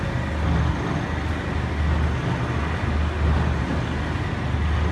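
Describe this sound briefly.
Continuous charcoal carbonization furnace plant running.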